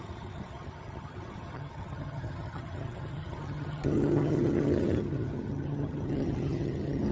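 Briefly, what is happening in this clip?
Motorcycle engine running under way, its note climbing in several surges of acceleration and dropping back between them as the throttle opens and closes.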